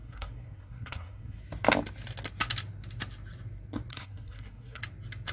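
Irregular small clicks and taps of objects being handled, the loudest a short cluster about one and a half to two and a half seconds in, over a low steady hum.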